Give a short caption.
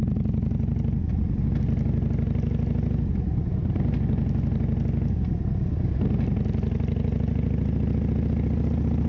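Harley-Davidson Fat Bob's V-twin engine running through a KessTech ESM3 exhaust while riding, its revs rising and falling through gear changes as the bike slows for a roundabout.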